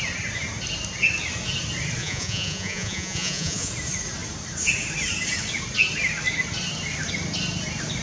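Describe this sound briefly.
Outdoor ambience.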